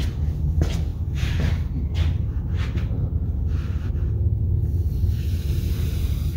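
Hands sliding over and smoothing down a large sheet of material laid flat on a table, giving repeated soft swishes and rustles, with a longer hiss about four and a half seconds in, over a steady low hum.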